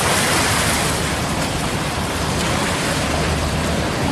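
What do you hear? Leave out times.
Wind and choppy river water: a steady rushing noise that swells in several brief gusts, over a low steady hum.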